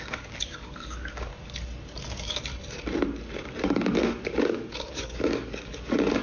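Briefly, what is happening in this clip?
Crushed ice being crunched between the teeth in quick, loud bites, with a metal spoon scraping and clinking through crushed ice in a plastic cup.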